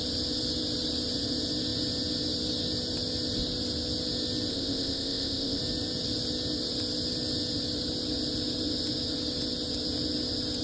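Wood fire burning in an outdoor fireplace, with faint, sparse crackles. Under it runs a steady high-pitched drone and a low steady hum.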